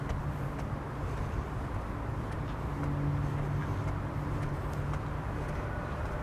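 A motor vehicle's engine running steadily with a low hum that swells slightly about halfway through, over general street traffic noise.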